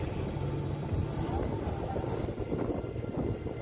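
Wind buffeting the microphone and road rumble from an electric rickshaw (toto) moving along a paved road, a steady low noise that flutters irregularly.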